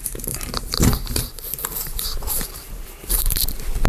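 Crackling, crunching handling noises at a table, ending in a series of loud knocks near the end, the sharpest just after four seconds, as the camera is grabbed and tipped up.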